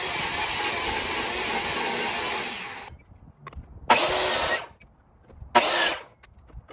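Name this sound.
power saw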